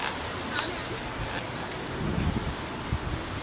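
Insects in the surrounding trees giving a steady high-pitched drone, with soft low rumbles around the middle.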